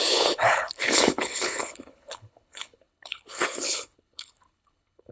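Close-miked chewing of a mouthful of rice eaten by hand, in irregular wet bursts that thin out in the second half and pause near the end.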